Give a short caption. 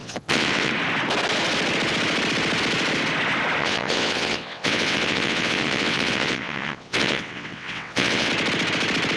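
Sustained machine-gun and rifle fire of a firefight, running almost without a break apart from short lulls.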